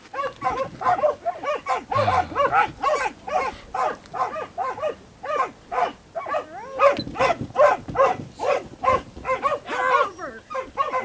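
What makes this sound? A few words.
dog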